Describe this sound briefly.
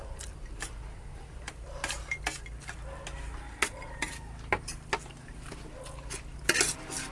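Cutlery clinking and scraping against plates in irregular, quick strokes as fried rice is eaten fast, over a steady low hum.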